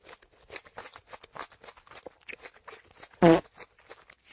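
A groundhog chewing a raw carrot, a quick, uneven run of small crunches. One short, loud, voice-like cry cuts in about three and a half seconds in.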